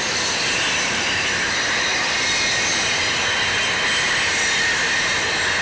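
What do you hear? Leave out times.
Union Pacific intermodal freight train's container and trailer cars rolling steadily past close by, a continuous rumble of steel wheels on rail with high-pitched wheel squeal held over it.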